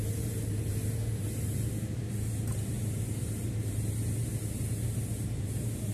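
A heavy machine's diesel engine running steadily with a low, even hum while the load hangs on the hoist.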